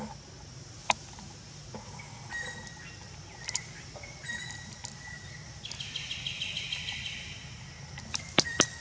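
Outdoor ambience: birds chirping, with thin held notes and a brief trill, over a steady low hum. Sharp clicks stand out about half a second in and twice in quick succession near the end.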